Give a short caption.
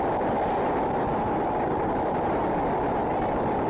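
A loud, steady, muffled rumbling roar, with nothing above a low pitch and no separate bangs, laid over explosion fireball footage.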